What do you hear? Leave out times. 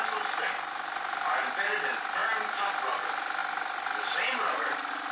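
Muffled, indistinct talking over a steady hum and constant hiss.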